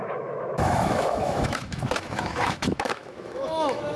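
Skateboard wheels rolling on concrete, starting suddenly about a second in, with a run of sharp pops and clacks from the board.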